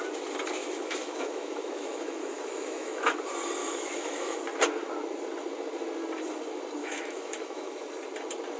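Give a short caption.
JCB 3DX backhoe loader's diesel engine running steadily while it digs and loads soil.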